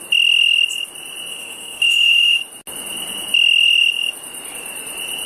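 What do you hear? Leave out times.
A cricket chirping.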